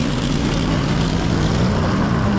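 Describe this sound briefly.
Walk-behind lawn mower running steadily as it is pushed across the grass, cutting.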